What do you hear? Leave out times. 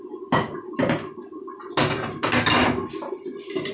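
Crockery knocking on a kitchen counter as plates and a bowl are set down and moved: two sharp knocks.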